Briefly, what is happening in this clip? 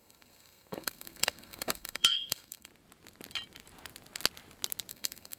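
Open wood fire crackling and popping with irregular sharp snaps.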